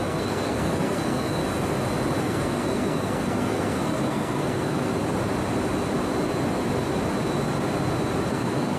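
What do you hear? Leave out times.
Steady running noise of a Zhongyun ZC-300H corrugated pipe extrusion line in operation.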